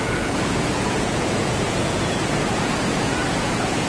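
Floodwater pouring over a wall and ledge in a steady, unbroken rush of churning water.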